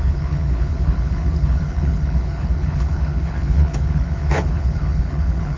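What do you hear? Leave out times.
Oil-fired boiler's burner running on No. 2 fuel oil with a steady low rumble.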